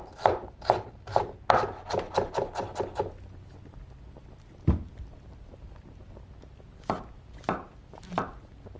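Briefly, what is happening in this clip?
Knife slicing sausage on a cutting board.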